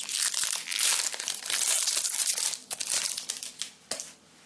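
Foil wrapper of a Magic 2012 booster pack crinkling as it is opened by hand. The crinkling is dense for the first three seconds, then dies down to a few scattered crackles.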